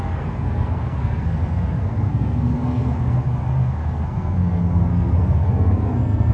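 Metrolink MP36 diesel locomotive's EMD prime mover running under power as the train pulls out, a low steady drone that grows gradually louder.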